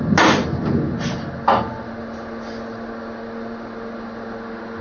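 Sharp metallic clacks from a manual sheet-metal brake as it bends a sheet of aluminium skin: a loud one about half a second in and another near 2 seconds with a brief ring, with a few lighter ticks between. A steady hum runs underneath.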